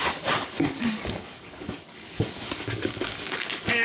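Packing paper and wrapping crinkling and rustling as hands dig boxed figures out of a shipping box: a busy burst of crackling in the first second and a half, then scattered light taps and rustles.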